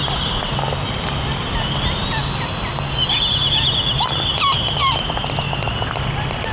Laysan albatross dancing ... Sand Island ... Midway Atoll ... calls and bill clapperings ... white terns ... black noddy ... canaries ... open Sony ECM 959 one point stereo mic to Sony Minidisk ... warm ... sunny ... blustery morning ...